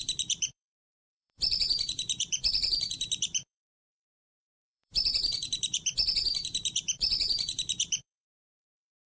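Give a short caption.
Whistling duck (belibis) calling.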